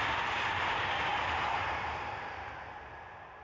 Sound effects > Vehicles
German High-speed Train ICE passing sound
Two German highspeed trains type ICE 4 are passing. Recorded on a summer morning using a Rode wireless Go II sender close to Karlsruhe, Germany.
highspeed, passenger-train, railway